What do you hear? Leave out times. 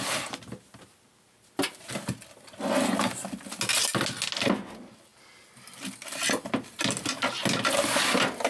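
Hammer blows on a Sony subwoofer's pressed-wood cabinet, with repeated irregular strikes and the board cracking and breaking apart as it is smashed open to free the woofer and its magnet.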